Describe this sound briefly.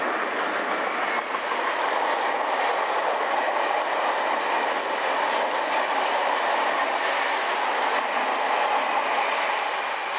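Class 60 diesel locomotive hauling a long train of oil tank wagons past at close range.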